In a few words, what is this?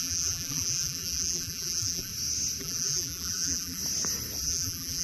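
insects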